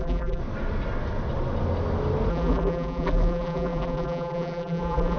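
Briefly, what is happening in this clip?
Diesel engine of a Peterbilt 389X rotator tow truck, heard from inside the cab while towing a heavy hyrail truck.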